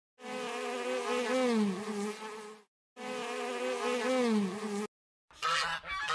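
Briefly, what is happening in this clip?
Domestic waterfowl calling: two long, wavering nasal calls.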